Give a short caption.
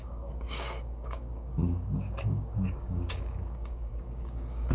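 Close-up eating sounds: chewing and mouth clicks mixed with light taps of a plastic spoon and wooden chopsticks against a plastic container, over a steady low hum.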